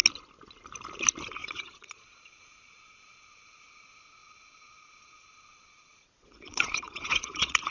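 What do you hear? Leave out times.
Scuba diver's regulator exhaust.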